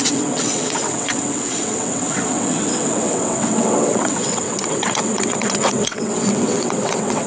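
A steady high-pitched chorus of crickets, with a run of sharp clicks and knocks about five to six seconds in as a camcorder is taken off its tripod.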